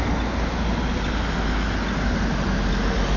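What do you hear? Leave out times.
Road traffic at a city intersection: cars passing with a steady rumble of engines and tyres. Through it runs a faint regular ticking from a pedestrian crossing signal.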